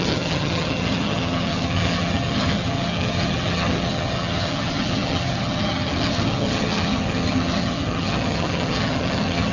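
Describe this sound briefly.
Engine of a Lebanon silage processor running under load as it chops corn and blows silage through its spout into a wagon: a steady loud drone whose pitch wavers slightly, with a rushing hiss of the chopper and blower over it.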